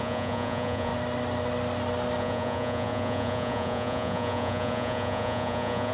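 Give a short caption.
Arjes VZ 950 Titan twin-shaft shredder running at a steady pitch: a loud, constant drone made of several even hums over a dense noise, with no knocks or changes.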